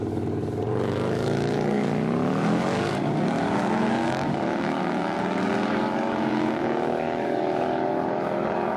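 Harley-Davidson Low Rider S with a 135-cubic-inch Moonshine Horsepower M8 V-twin and Feuling exhaust accelerating at full throttle through the gears. The engine starts suddenly, climbs in pitch, drops back at upshifts about one and four seconds in, then climbs slowly again.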